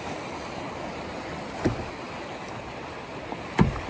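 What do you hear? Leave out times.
Steady rush of river current around a plastic kayak, with about seven short, sharp knocks and thumps on the kayak.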